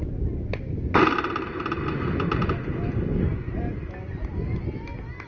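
A sharp metallic ping about half a second in, ringing on for over a second: a metal softball bat striking the pitched ball. Voices of players and spectators carry on around it.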